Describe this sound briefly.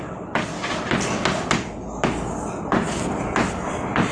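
Chalk tapping and scraping on a blackboard as equations are written out.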